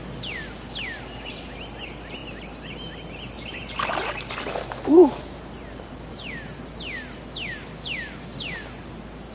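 A bird calling runs of quick whistles that each slide downward, about three a second, one run near the start and another in the second half, over steady outdoor background noise. A short, louder sound breaks in about halfway through.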